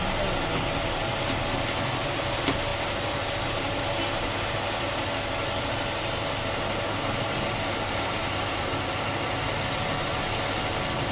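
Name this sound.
lathe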